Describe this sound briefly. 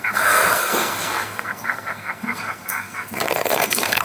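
Havanese puppy and miniature schnauzer play-wrestling.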